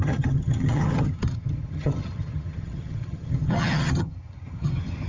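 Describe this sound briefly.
Low rumble on a slowly drifting fishing boat.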